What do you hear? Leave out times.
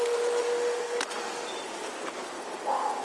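Road traffic noise with two loud, steady horn-like tones.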